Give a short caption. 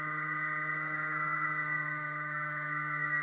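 RC flying wing's motor and propeller running in flight, a steady hum heard from the onboard camera.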